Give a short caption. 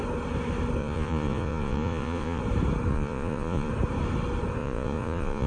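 Truck-mounted crane's diesel engine running steadily with a low hum as it lowers a heavy steel culvert on its cables.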